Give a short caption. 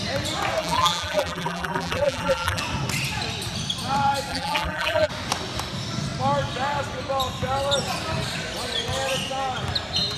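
Basketball game in a gym: a basketball bouncing on the hardwood court, with sharp knocks throughout, sneaker squeaks, and the voices of players and spectators echoing in the large hall.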